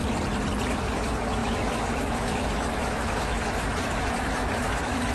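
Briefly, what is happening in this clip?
Steady rushing outdoor background noise with a low rumble underneath, like running water.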